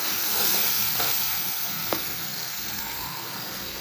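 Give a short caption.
Masala and chickpeas sizzling in oil in a steel karahi, stirred with a metal ladle that clinks sharply against the pan a few times.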